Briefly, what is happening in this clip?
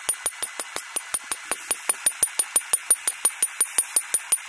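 Hand hammer striking red-hot rebar on a steel-block anvil, forging it flat.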